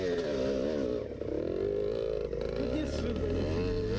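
Kawasaki 250 dirt bike engine revving, the pitch swinging up and down with repeated throttle blips over a steadier low engine note.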